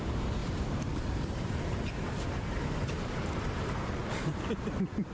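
Wind buffeting the microphone, with sea surf washing on the beach behind it.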